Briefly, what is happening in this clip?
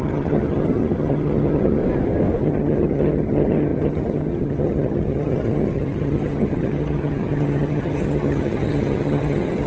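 Motorbike engine running while riding, mixed with steady wind rumble on the bike-mounted camera's microphone.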